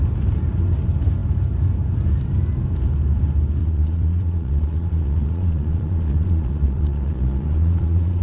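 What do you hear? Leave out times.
Jet airliner cabin noise while taxiing: a steady low rumble of the engines at taxi power, heard from inside the cabin, with a faint steady whine above it.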